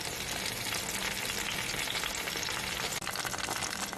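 Garlic cloves, black peppercorns and whole cloves frying in oil in a stainless steel pan: a steady sizzle with small crackles throughout.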